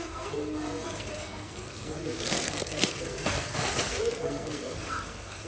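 Indistinct voices of people talking in a shop, with a few brief rustling noises around the middle.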